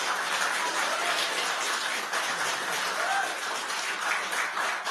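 A crowd in a meeting room applauding, with a few voices calling out over the clapping.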